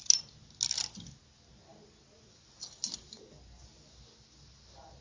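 Clothes hangers clicking and scraping against a metal clothes rack as garments are pushed along it. There is a quick run of clicks in the first second or so and a couple more about three seconds in.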